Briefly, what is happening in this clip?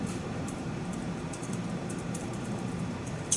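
Steady murmur of many people talking at once around the tables of a classroom, with no single voice standing out, and light clicks and rustles of pens and paper throughout.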